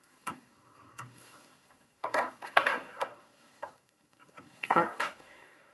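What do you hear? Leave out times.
Small clicks, taps and rustles of fly-tying tools and fingers working a tube fly in the vise as the thread is whip-finished, in short irregular bursts.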